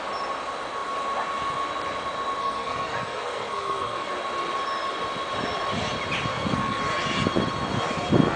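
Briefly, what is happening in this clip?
NS Sprinter Lighttrain (SLT) electric multiple unit approaching along the platform with a steady electric whine from its drive.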